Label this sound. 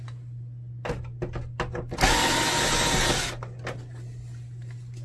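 electric screwdriver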